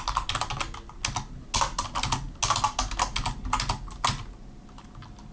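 Typing on a computer keyboard: irregular runs of keystroke clicks, thinning out to a few quieter taps in the last second or so.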